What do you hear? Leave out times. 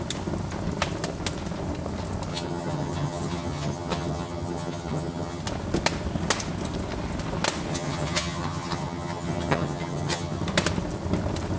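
Wood fire burning in a fireplace, crackling with irregular sharp pops and snaps over a steady low rumble.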